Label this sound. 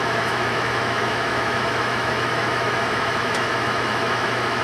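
microwave oven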